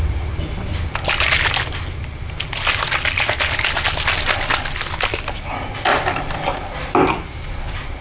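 Fingers rubbing and tousling the hair of a freshly attached men's toupee, a dry crackly rustle of hair, with two sharp clicks near the end about a second apart.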